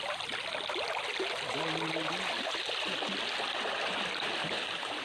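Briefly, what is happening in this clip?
River water sloshing and trickling around people wading in it, a steady watery noise.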